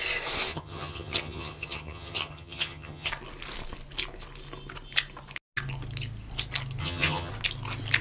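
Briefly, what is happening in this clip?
Close-miked eating sounds: wet chewing and smacking of fried rice and chicken curry eaten by hand, with many small clicks and squelches as rice is kneaded into gravy, over a low steady hum.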